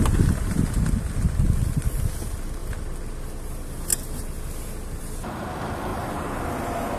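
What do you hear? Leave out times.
Car driving along a road, a steady rush of engine, tyre and wind noise.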